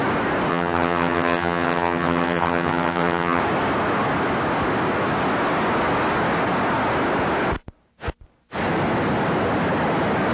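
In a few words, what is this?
stream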